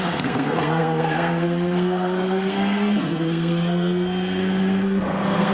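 Rally car engine running hard under load, its note rising steadily, with a brief break about three seconds in, then breaking up near the end as the driver comes off the throttle.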